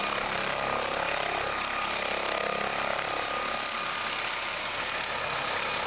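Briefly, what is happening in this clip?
McDonnell Douglas MD 900 Explorer helicopter setting down, its rotor turning and its twin turboshaft engines giving a steady whine.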